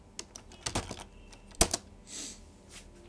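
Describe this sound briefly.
Typing on a computer keyboard: a few scattered key clicks.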